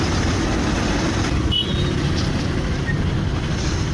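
Motorbike engine and road noise, heard from the rider's seat while riding slowly in town traffic: a steady low rumble. A brief high beep sounds about two seconds in.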